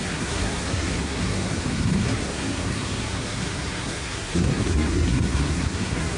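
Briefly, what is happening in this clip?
Thunder rumbling low under a steady hiss of rain.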